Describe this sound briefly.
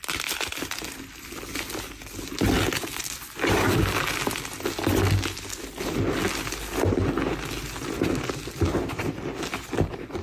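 Hands crushing and crumbling blocks of gym chalk in a bed of cornstarch: irregular crunches one after another, with the squeaks of cornstarch packed and squeezed in the fist.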